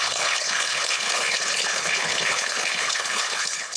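Audience applauding: a steady, even crackle of many hands clapping.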